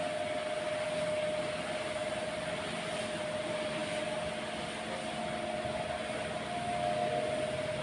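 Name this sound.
machine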